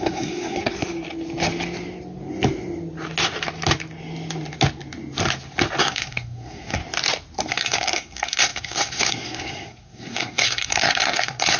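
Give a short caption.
Magic.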